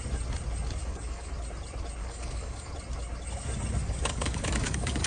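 Piper Warrior's four-cylinder Lycoming piston engine running at idle just after being started, a steady low rumble. A quick run of fine clicks near the end.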